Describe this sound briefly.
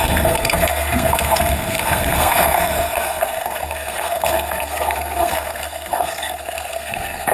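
Wind buffeting the camera microphone and the knobby tyres of a Trek Fuel EX8 mountain bike rumbling over a dirt and gravel road at speed.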